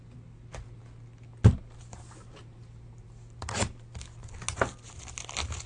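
A loud knock as a cardboard box is set down on the table. A couple of seconds later comes the crackling and tearing of plastic shrink-wrap being pulled off the sealed trading card box.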